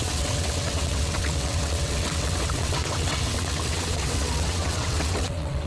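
Cooking oil sizzling steadily in a deep fryer over a steady low hum. The sizzling cuts off abruptly about five and a half seconds in.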